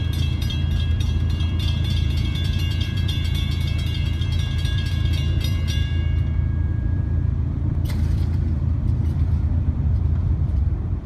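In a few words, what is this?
crossing bell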